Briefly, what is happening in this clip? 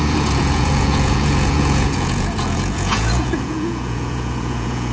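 Mahindra 415 and 575 tractor diesel engines working hard against each other in a chained tug-of-war pull.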